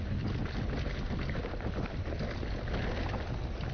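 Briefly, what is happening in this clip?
A mountain bike riding fast over a rough dirt trail: a steady rush of wind buffeting the microphone, with tyres and bike rattling and knocking continuously over stones and bumps.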